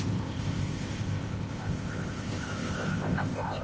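Steady low rumble of road traffic or a running vehicle, with a sharp click near the start and faint voices coming in during the second half.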